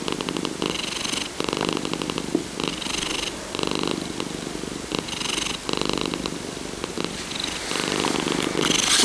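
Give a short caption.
Domestic cat purring steadily close up.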